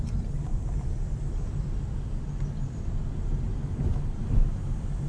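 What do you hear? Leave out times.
Car driving: a steady low rumble of engine and tyre noise, with a few faint ticks.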